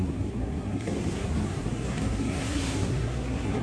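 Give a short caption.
A steady low engine hum under water wash and wind on the microphone.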